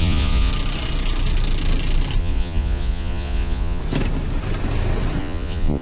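Truck's diesel engine and tyre noise heard from inside the cab while driving: a steady low rumble, with two brief knocks about four and six seconds in.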